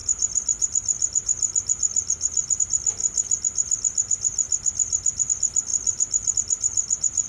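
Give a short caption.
A cricket chirping.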